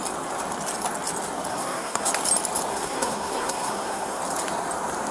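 A walking police officer's footsteps, with keys and duty-belt gear jingling and clinking irregularly. Under them runs a steady hiss, heard on the body-worn camera.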